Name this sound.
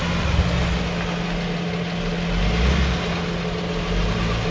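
car engine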